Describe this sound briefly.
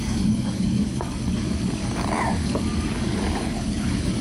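Close-miked eating sounds: a mouthful of soft mashed potatoes chewed and squished.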